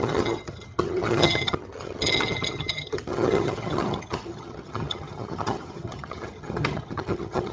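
Dog treats being tipped and shaken into a bowl: continuous rustling and handling with repeated clinks, and the bowl rings briefly twice, about a second apart.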